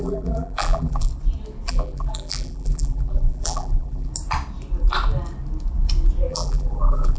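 Clear blue glitter slime being kneaded and squeezed by hand, giving sharp, irregular clicks and pops, about one or two a second.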